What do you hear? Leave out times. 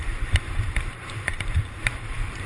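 Mountain bike jolting and rattling over a rough forest trail, with wind rumbling on the microphone and scattered sharp knocks and clicks from the frame and handlebars.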